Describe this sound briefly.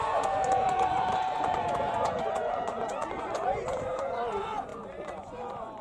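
Spectators on the touchline shouting and cheering, with one long, slowly falling yell over the others and some sharp claps.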